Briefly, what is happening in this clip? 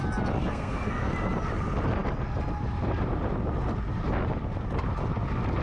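Wind rushing over the microphone of a handlebar-mounted camera on a road bike moving at about 29 mph: a steady, heavy low rumble that never lets up.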